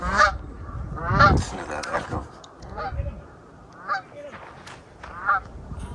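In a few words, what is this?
goose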